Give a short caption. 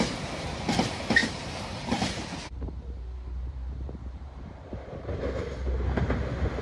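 GB Railfreight Class 66 diesel locomotive 66792, with its EMD two-stroke engine, passing at speed with a long train of loaded rail-carrying wagons.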